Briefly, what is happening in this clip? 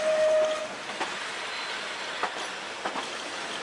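A train heard from aboard while riding: steady running noise with scattered wheel clacks.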